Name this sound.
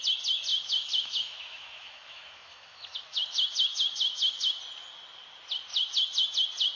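animal call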